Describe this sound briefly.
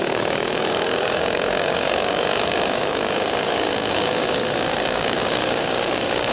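Rupp minibike's small engine running under way.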